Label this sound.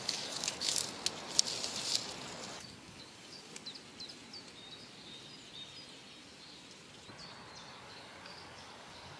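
footsteps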